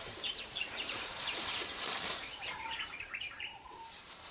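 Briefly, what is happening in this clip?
Young Sri Lankan elephant pulling and tearing grass with its trunk while feeding: a series of short, sharp rustling swishes.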